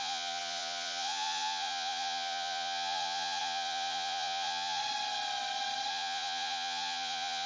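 A 5-inch FPV cinelifter drone's motors and propellers whining steadily in flight, its pitch wavering slightly with a small dip and rise about one and a half seconds in.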